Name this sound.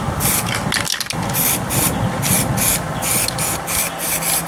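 power tool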